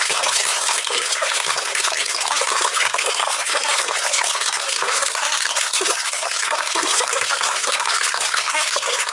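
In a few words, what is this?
water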